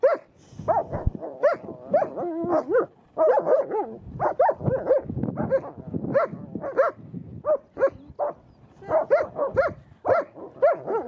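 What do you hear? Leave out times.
Dog barking over and over in excited play.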